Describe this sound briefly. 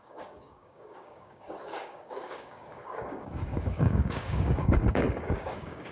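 Legends Pure Diamond bowling ball rumbling down the lane into the pins.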